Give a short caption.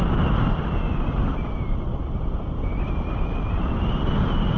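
Airflow rushing over a Musger MG12a glider's wing-mounted on-board camera microphone during a low glide toward landing, with a thin high tone that rises and falls in pitch throughout.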